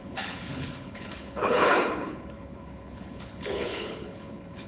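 Handling noise on a wooden tabletop: a plastic camera housing and a paper card slid and set down, giving two short rubbing scrapes, the louder about two seconds in and a softer one near four seconds, with a few light clicks.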